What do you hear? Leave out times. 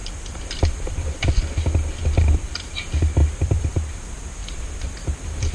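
Irregular footsteps and thumps on a gritty floor, mixed with small sharp clicks and knocks of carried gear and the camera mount.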